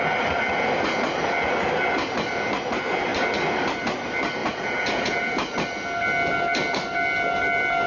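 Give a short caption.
Iyotetsu suburban electric train running through a level crossing, its wheels clicking over the rail joints, with a steady high-pitched tone over the top.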